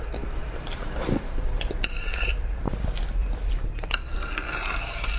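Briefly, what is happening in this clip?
Metal spoon scraping leftover cream off a plate, with small clicks of the spoon on the plate and the mouth sounds of eating.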